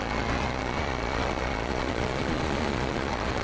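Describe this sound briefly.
Paramotor engine and propeller running steadily in flight: a loud, even drone with a noisy rush over it.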